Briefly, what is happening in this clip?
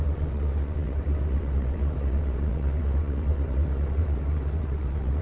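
Steady driving noise of a road vehicle at speed: an even, deep engine and tyre rumble that holds constant.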